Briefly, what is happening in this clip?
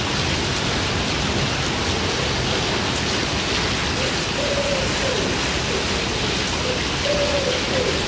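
Steady outdoor background noise, a plain even hiss.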